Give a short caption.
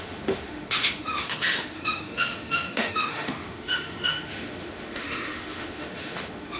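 Metal spoon scraping soft-frozen ice cream out of an ice cream maker's freezer bowl, giving runs of short squeaks with pauses between scoops.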